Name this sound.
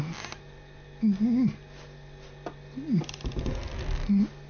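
man's voice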